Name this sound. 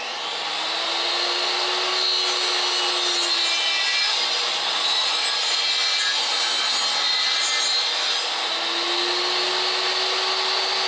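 table saw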